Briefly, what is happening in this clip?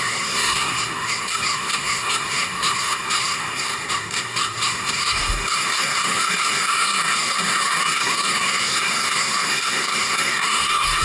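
A line of 65cc two-stroke youth motocross bikes, the rider's KTM 65 among them, idling and blipping their throttles at the starting gate in a constant wavering rev.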